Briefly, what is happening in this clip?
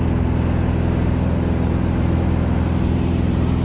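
Single-engine propeller plane's piston engine droning steadily, heard from inside the small cabin with air rushing past.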